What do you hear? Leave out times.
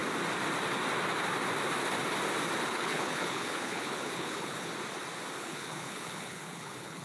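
Small sea waves breaking and washing up a sand beach.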